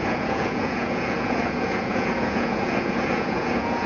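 Handheld gas torch burning with a steady hiss as its flame plays on a small bronze casting.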